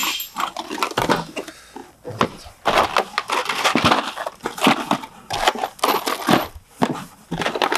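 Engine rebuild parts being unpacked from a cardboard box and set down on a table: irregular knocks and clicks with handling noise.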